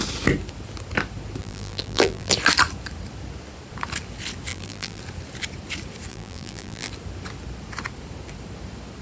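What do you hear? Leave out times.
Slime pulled by hand out of its plastic tubs, giving sticky pops, crackles and tearing squelches as it peels away from the container. The sounds come in clusters with quiet gaps between them.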